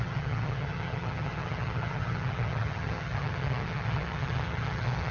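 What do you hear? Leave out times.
New Holland combine harvester running steadily while harvesting wheat: a constant low engine and threshing hum that holds the same level throughout.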